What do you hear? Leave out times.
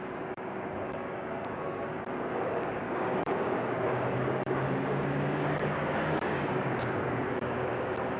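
Steady loud noise from the Flying Scotsman, an LNER A3 Pacific steam locomotive, working through a rail yard.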